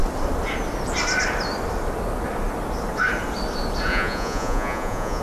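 A series of short calls from an unidentified animal, taken for some kind of bird, coming about once a second with gaps, five or six in all.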